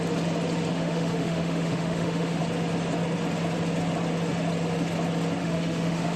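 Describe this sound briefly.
Large lathe running with its chuck turning and flood coolant spraying onto the workpiece: a steady low hum under a constant hiss.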